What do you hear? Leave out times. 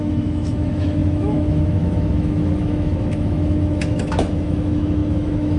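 Chairlift station machinery running with a steady hum.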